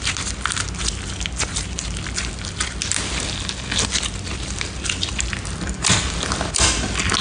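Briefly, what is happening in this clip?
Hands kneading and squeezing clear slime loaded with glitter and sequins, making sticky clicks and pops.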